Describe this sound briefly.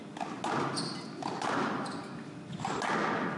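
Squash ball being struck by rackets and hitting the walls of a glass show court in a long rally.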